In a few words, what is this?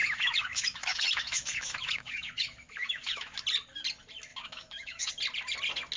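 budgerigar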